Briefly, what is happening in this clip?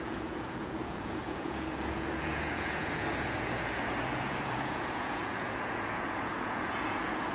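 Steady road traffic on a wide multi-lane city avenue.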